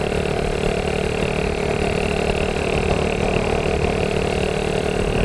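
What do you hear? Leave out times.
Honda Monkey 110's single-cylinder four-stroke engine running at a steady cruising speed, its note holding even with no change in revs.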